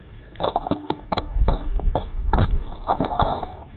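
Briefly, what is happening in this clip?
A .22 Reximex Throne Gen2 PCP air rifle firing.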